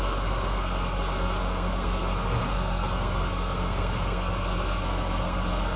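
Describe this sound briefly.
KAMAZ truck's diesel engine running steadily at a constant speed, with a few brief clicks or knocks over it.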